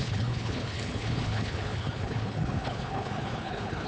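Road traffic on a wet street, with three-wheeled auto-rickshaws driving past and a steady low engine hum under a wash of road noise.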